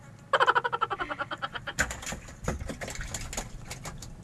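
A rapid, rattling pitched chatter lasting about a second and a half, then a run of sharp clicks and a few dull knocks as a freshly caught fish is handled and unhooked in a wooden boat.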